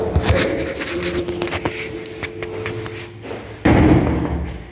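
Rustling and scattered clicks of a handheld camera being moved about, over a steady low hum. A sudden loud thump comes about four seconds in and fades over about a second.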